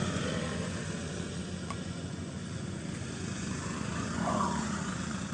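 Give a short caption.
Steady low drone of a distant engine.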